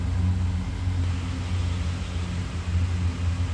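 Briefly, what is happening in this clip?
Steady low hum of a running motor or fan.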